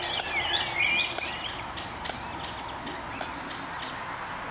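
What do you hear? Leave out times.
Mute swan cygnets peeping, high thin calls repeated in quick runs of several at a time, with a few warbling bird calls mixed in.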